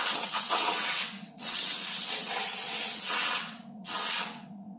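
Compressed-air blow gun hissing as it blows dust off a miter saw, in three blasts: one that stops about a second in, a longer one of about two seconds, and a short one near the end. A steady low hum runs underneath.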